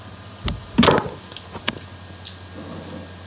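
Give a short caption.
A handful of separate clicks and knocks from a metal spoon and tableware being handled at a table.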